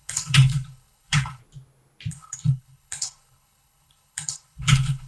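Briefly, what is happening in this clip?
Computer keyboard clicking in scattered, irregular keystrokes.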